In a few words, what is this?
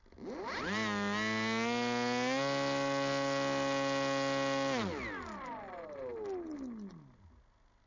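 RC plane motor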